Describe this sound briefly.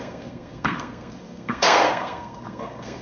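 Knocks and thumps from a dog at play on a hard floor: a couple of light knocks.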